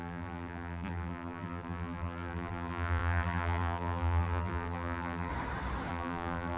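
Outdoor street ambience with the low rumble of a passing car swelling about three seconds in, and a single short dog whine near the end.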